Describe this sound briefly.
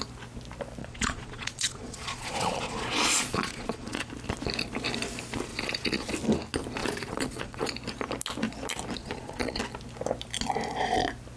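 Close-miked chewing and biting of cream-filled choux profiteroles topped with white chocolate, chocolate chips and sliced almonds: soft, wet mouth sounds broken by many small crunches.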